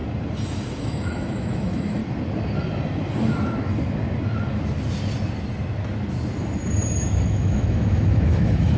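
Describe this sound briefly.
Intermodal freight train's container and trailer cars rolling past on the rails: a steady, heavy rumble of wheels on track.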